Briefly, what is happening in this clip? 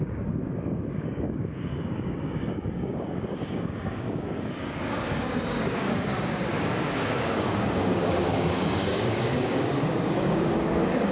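Airbus A330-300 airliner on final approach with gear down, passing low overhead.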